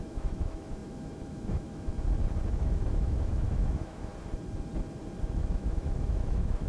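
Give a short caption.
1952 Bell 47G (H-13 Sioux) helicopter's piston engine and two-blade main rotor running at hover power, heard from the cockpit. Wind buffets the microphone in uneven low rumbles.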